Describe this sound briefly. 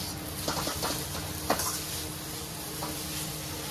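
Metal spatula scraping and clinking irregularly against a metal wok as boiled noodles are tossed with egg and vegetables, over a steady sizzle from the pan.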